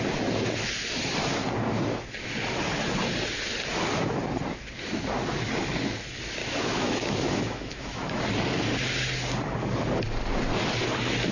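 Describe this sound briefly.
Bristles of a plastic paddle hairbrush swept over the microphone in repeated scratchy strokes.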